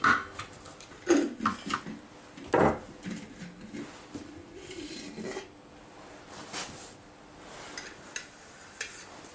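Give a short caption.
Metal parts of a thermomechanical generator (a Stirling-type engine) being handled as it is taken apart.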